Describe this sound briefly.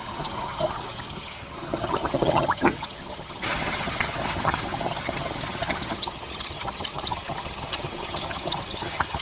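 Battered chicken leg deep-frying in hot oil in a small pot: a steady, dense crackle and sizzle of bubbling oil full of tiny pops.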